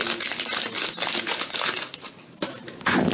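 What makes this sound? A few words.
plastic bag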